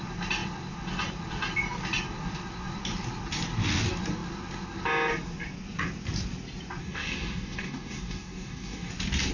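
Clicks and knocks of a model truck and its radio transmitter being handled on a workbench, over steady room noise, with a louder knock about three and a half seconds in and one short pitched tone about a second later.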